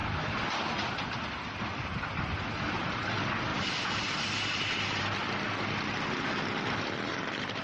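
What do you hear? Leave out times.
A vehicle engine running steadily, with indistinct voices over it.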